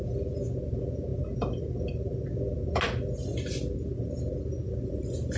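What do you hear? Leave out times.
Wooden spoon knocking and tapping against a steel pot while stirring hot milk.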